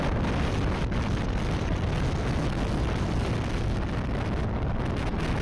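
Wind buffeting the microphone of a phone carried on a moving motorcycle: a loud, steady, deep rush.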